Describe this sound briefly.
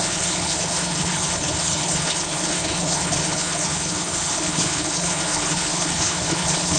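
Scattered clicks and knocks.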